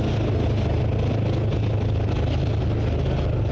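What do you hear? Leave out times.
Side-by-side UTV engine running steadily under way on a dirt trail, loud and low-pitched, with a few brief sharp knocks.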